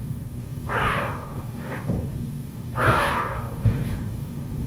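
A woman breathing hard while exercising: two forceful breaths out about two seconds apart, one with each downward chop of a hand weight, each trailed by a fainter breath.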